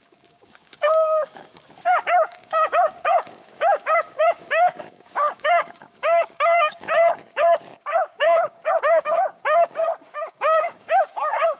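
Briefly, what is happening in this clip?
Beagle hounds giving tongue: short, high, repeated barks.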